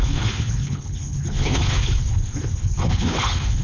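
Water sloshing and splashing around a kayak in repeated short surges, about one a second, over a low wind rumble on the microphone and a steady high hiss.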